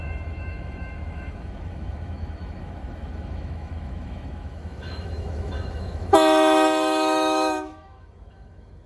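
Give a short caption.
Diesel freight locomotive running with a low engine rumble during yard switching.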